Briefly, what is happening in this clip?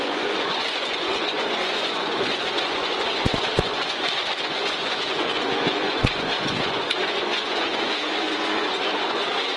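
Inside the cabin of a 1983 Audi Quattro Group B rally car at speed on gravel: the turbocharged five-cylinder engine running hard, its pitch rising and falling, under a loud, steady hiss of gravel spraying against the underbody.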